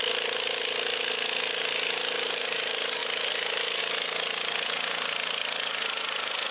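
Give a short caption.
John Deere garden tractor engine running flat out under load as it drags a weight-transfer pulling sled: a loud, steady drone that holds without a break.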